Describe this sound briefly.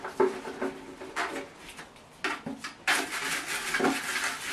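Plastic parts of a Henry vacuum cleaner handled and scrubbed in a bathtub: the plastic knocks and clatters many times against other parts and the tub.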